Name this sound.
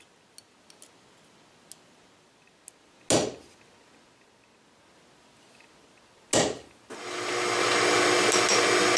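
drill press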